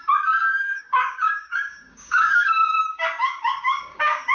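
Siberian husky puppy yelping and crying in pain, about six high-pitched cries in quick succession, as the microchip needle goes in.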